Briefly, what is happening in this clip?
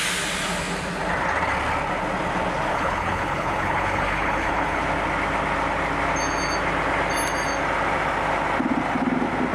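Small diesel shunting locomotives running with a steady engine drone.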